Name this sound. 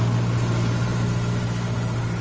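dump truck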